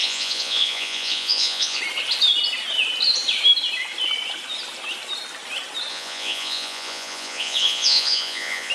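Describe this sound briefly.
Several wild birds chirping and calling over steady outdoor background noise.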